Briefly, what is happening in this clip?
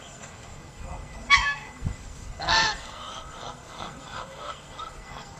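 Domestic geese honking.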